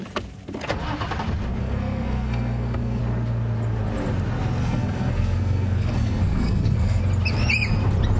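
Safari game-drive vehicle's engine running as the vehicle pulls slowly forward through bush. The engine hum comes up about a second in and grows slowly louder.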